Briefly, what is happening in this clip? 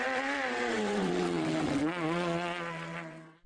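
A car engine revving.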